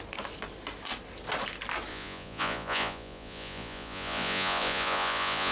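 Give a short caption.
Sharp irregular clicks and taps of small plastic eyelet pieces being popped out of their card and set down on a table, with metal bangles clinking.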